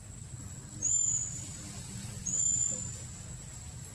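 Two short, high-pitched whistled animal calls about a second and a half apart. Each rises quickly and is then held for about half a second, over a steady high, thin whine.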